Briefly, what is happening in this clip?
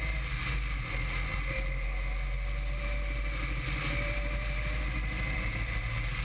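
Caterham Seven sports car engine driven hard on track, its note rising and falling several times through the gears, under a constant rush of wind noise on the open-cockpit microphone.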